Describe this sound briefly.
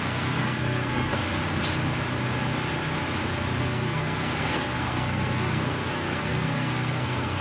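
Marine diesel engines droning steadily with a slow, regular throb, over a constant hiss of wind and rushing water, with a faint steady whine.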